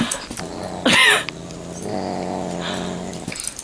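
Large dog growling low and steadily for about a second and a half in the second half while a cat spars with it in play. A person laughs loudly about a second in.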